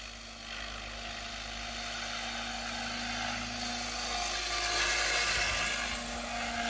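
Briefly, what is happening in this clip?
Radio-controlled T-Rex 600 helicopter in an MD500 Defender scale body flying low, a steady whine from its rotors and drive.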